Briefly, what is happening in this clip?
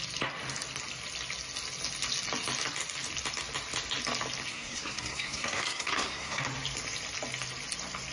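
Hot oil sizzling and crackling in a small kadai as a tempering of mustard seeds, cumin, dals, green chillies, dried red chillies and curry leaves fries, with frequent sharp pops and spits throughout. The steady spluttering shows the oil is hot enough for the tadka.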